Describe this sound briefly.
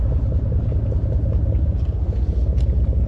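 A sportfishing boat's engine running steadily at sea: a constant low rumble with a steady hum above it.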